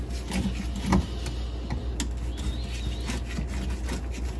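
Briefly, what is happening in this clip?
Screwdriver working the hose clamps on a plastic hose T fitting: soft, irregular clicks and ticks.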